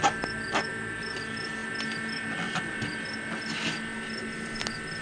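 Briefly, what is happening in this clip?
Steady hum of a homemade egg incubator's small electric fans and thermostat controller.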